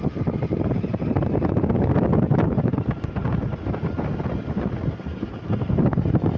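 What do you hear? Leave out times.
Steady rumble and rush of a moving vehicle, with wind buffeting the microphone.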